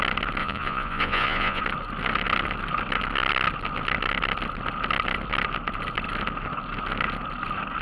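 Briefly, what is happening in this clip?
Wind buffeting and road rattle on the microphone of a camera carried on a moving bicycle riding on tarmac: a steady rush with constant irregular knocks, swelling louder a few times.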